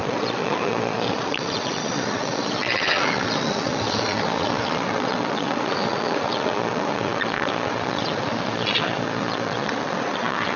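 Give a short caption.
Wrinkled frog (tsuchigaeru, Glandirana rugosa) calling faintly.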